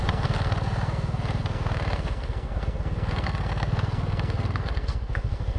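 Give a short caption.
Small motorcycle engine running steadily while riding along a bumpy dirt trail, with wind noise and occasional knocks.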